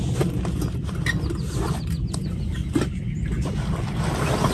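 Rustling and crinkling of a roll-top dry bag being opened and rummaged, with scattered small clicks over a steady low rumble.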